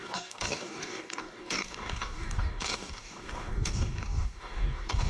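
Hand digging tool chopping into soil to open an irrigation channel around a young tree, with sharp strikes about once a second.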